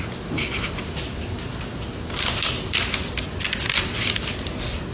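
Felt-tip marker scratching on paper as a figure is drawn, a quick run of short strokes in the second half of an otherwise faint stretch.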